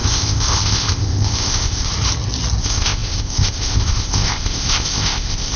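Hand in a thin plastic glove mixing wet, sauced buckwheat noodles and young radish kimchi in a stainless steel bowl. The glove crinkles and the noodles squish in repeated strokes about twice a second, with one sharper knock about three seconds in.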